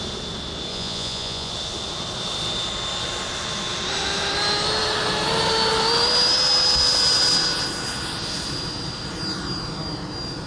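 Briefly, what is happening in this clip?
Electric ducted fan of a 90 mm Sky Sword RC jet whining as it spools up for the takeoff run.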